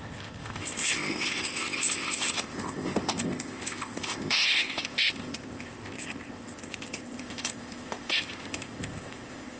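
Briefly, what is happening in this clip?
Small metal parts clinking and jangling as a portable skate rail's height is adjusted, broken by a few sharp knocks.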